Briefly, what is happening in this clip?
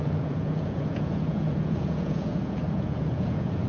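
Passenger ferry under way: a steady, loud low drone from the ship's engines.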